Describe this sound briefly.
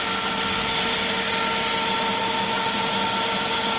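Baum 714XLT paper folder with its 8-page right-angle unit switched on.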